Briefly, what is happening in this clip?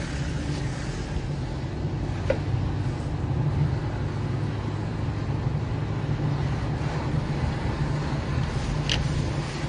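Steady low rumble of a car's engine and tyres heard from inside the moving car, with a few faint ticks.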